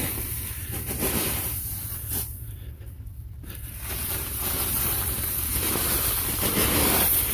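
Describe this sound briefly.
Shredded mulch of straw, corn husk and banana peel pouring out of a woven plastic sack onto a compost pile, with the sack rustling.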